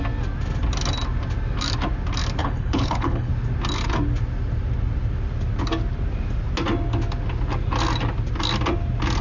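Hand ratchet with a 10 mm socket clicking in short bursts as M6 bolts are run into a bracket, over a steady low hum.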